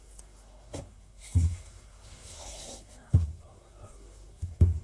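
Wooden rolling pin pressed and knocked onto firm, fridge-chilled shortcrust pastry dough on a floured countertop: four dull thumps, with a short rubbing rustle between the second and third.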